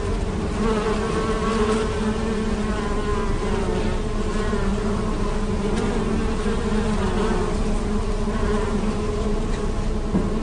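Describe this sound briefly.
Many bees buzzing as they forage on maize tassels: a steady hum of overlapping wingbeats.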